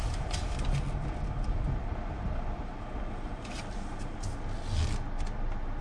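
Low, steady rumble of a car's engine and tyres heard from inside the cabin as it rolls slowly along.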